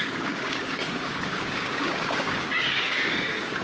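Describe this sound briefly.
Small waves lapping and splashing against a rocky shoreline.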